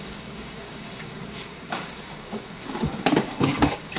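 Hands squeezing wet grated coconut in a plastic bucket to press out coconut milk: irregular soft squelches and knocks, most of them crowded into the last second and a half.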